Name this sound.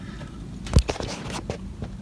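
click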